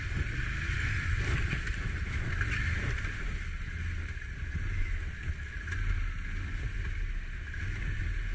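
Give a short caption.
Can-Am ATV engine running steadily as the quad drives through a shallow, muddy creek bed, with its tyres churning through water and mud.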